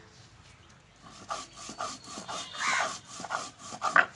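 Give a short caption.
Stone grinding roller (nora) scraping back and forth over a flat stone slab (shil) in quick, even strokes, grinding ginger, garlic and cumin into paste.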